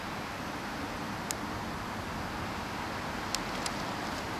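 Steady low outdoor rumble of ambient noise, with a few faint, short high ticks.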